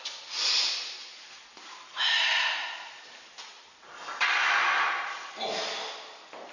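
A lifter's forceful breaths, heard as several short hissing exhales. About four and a half seconds in comes one sharp metallic clack as the Smith machine bar is turned off its safety hooks.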